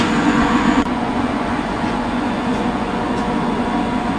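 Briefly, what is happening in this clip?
Induction heater running with a steady hum while its flexible wand coil heats a steel bar red hot.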